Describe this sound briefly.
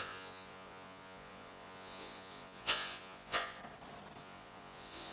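Ruling lines on a whiteboard.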